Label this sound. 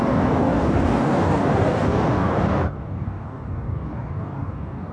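car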